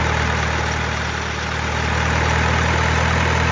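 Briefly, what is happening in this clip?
Heavy truck engine idling.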